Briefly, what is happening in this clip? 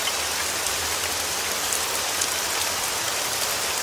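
Rain falling steadily: an even hiss with the sharp ticks of single drops scattered through it.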